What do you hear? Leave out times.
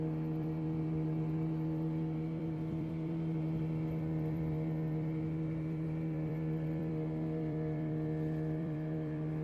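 Boat's outboard motor running at a steady speed: a loud, even engine hum at one fixed pitch.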